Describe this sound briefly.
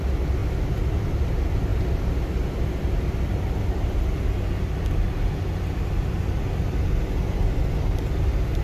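Off-road vehicle climbing slowly up a steep, rocky dirt track: a steady low engine and road rumble heard from inside the cab.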